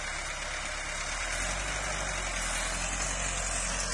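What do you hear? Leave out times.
Massey Ferguson 3050 tractor's diesel engine running steadily under load while it pulls and drives a power harrow and seed drill through tilled soil.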